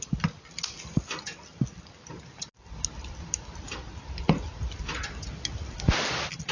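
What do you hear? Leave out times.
Wood log fire crackling: a soft hiss with many irregular small snaps and pops from the burning logs.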